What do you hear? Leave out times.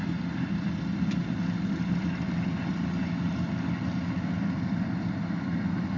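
Combine harvester's engine running steadily while harvesting rice: a continuous low hum with no change in pitch.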